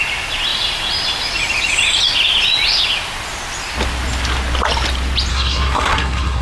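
A songbird sings a long, jumbled warbling phrase over outdoor ambience. About three and a half seconds in, it gives way to a low steady rumble with scattered splashes and clicks of boots wading through shallow river water.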